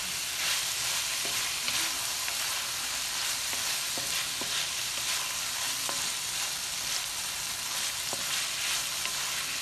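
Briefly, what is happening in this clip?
Beef and asparagus sizzling in a hot wok.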